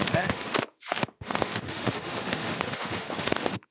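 Loud noise full of rapid clicks coming through a participant's unmuted microphone in an online meeting, band-limited like call audio, breaking off twice about a second in and stopping shortly before the end.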